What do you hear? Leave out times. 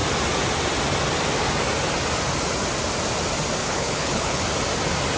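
Waterfall cascading over rock ledges.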